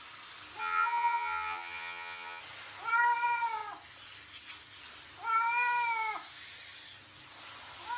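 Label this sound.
cat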